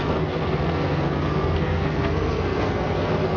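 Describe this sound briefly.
City transit bus driving, its engine and road noise heard from inside the passenger cabin as a steady low drone.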